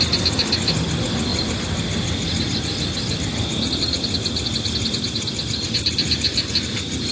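Crickets chirping in a rapid, evenly pulsed trill that breaks off for a couple of seconds about a second in and then resumes, over a low background rumble.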